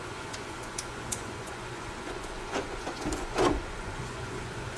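Light handling noises of painter's tape and a paper template being pressed and shifted on a thin plastic RC car body: a few small clicks, then two louder rustles about three and three and a half seconds in, the second the loudest.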